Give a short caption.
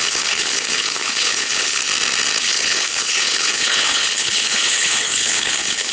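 MIG welding arc on aluminum.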